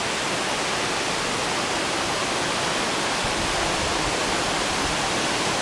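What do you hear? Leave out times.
Small waterfall cascading over rocks in a mountain stream: a steady, even rush of water.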